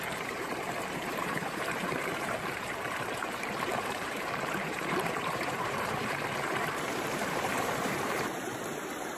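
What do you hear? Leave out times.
Mountain stream rushing over granite boulders and bedrock: a steady, even hiss of flowing water.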